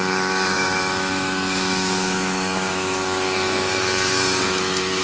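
A steady machine hum at one unchanging pitch.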